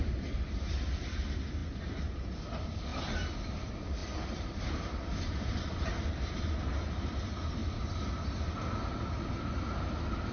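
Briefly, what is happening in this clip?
Freight cars (tank cars, boxcars and covered hoppers) rolling past close by in a steady rumble, wheels clacking over rail joints with scattered clanks.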